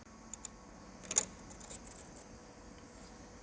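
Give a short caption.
Scattered metal clicks and clinks of a milling tool being set up: a steel collet pushed into its collet nut, the nut tightened with a hook spanner onto a 5 mm carbide end mill in a tool holder, and the holder fitted into the spindle of a Hafco BM-63VE milling machine.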